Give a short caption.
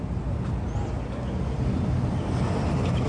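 Street traffic.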